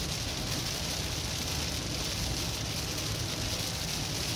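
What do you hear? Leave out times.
Steady road noise inside a moving vehicle: a low engine and tyre rumble under an even hiss of wind or tyres, unbroken throughout.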